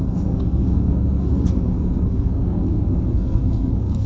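Steady low rumble of a car's road and engine noise inside the cabin while driving.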